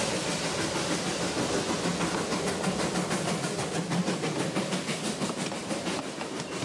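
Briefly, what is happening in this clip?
Narrow-gauge steam train passing close by: the locomotive's steam exhaust and hiss.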